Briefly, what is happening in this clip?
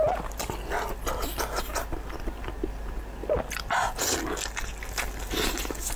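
Close-up mouth sounds of someone eating a chewy, sauce-coated meat: biting and chewing with irregular wet smacks and clicks.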